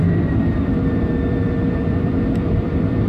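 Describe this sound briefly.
Jet airliner's engines and airflow heard from inside the passenger cabin during the climb: a steady roar with humming engine tones.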